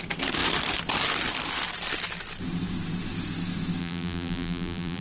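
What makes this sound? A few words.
engine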